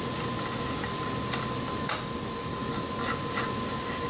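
Small metal parts, a washer and a stock lug, being handled and fitted by hand onto a Sheridan Streak air rifle's tube: faint scattered clicks and rubbing, with one sharper click about two seconds in.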